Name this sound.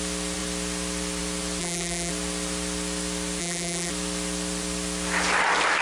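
applause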